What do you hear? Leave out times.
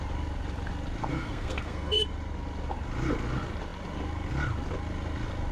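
Hero Xpulse 200's single-cylinder engine running at low speed off-road.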